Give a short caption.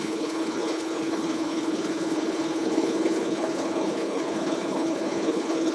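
Aquarium pump humming steadily, one even low hum with no change in level.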